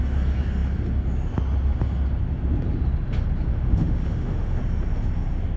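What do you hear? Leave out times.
Double-decker bus on the move, heard from inside on the upper deck: a steady low engine and road rumble with a few light knocks.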